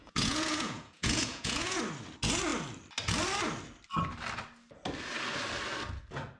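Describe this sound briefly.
Knocks, clunks and rattles of car body parts being pulled off a Nissan Skyline R33's front end by hand, with tools clattering.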